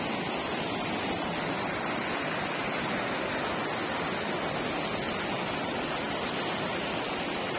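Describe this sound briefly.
Steady rush of water from a waterfall and rocky rapids, an even, unbroken noise throughout.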